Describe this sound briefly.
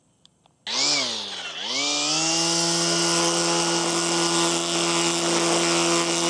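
EGO cordless trimmer power head driving its Rotocut twin-blade cutting attachment with freshly sharpened blades.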